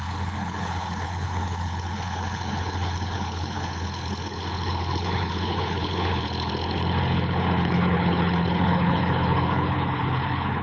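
Sonalika DI-50 RX tractor's diesel engine running steadily under load, with its rear-mounted rotary tiller churning dry soil. The sound swells somewhat about six and a half seconds in and eases toward the end.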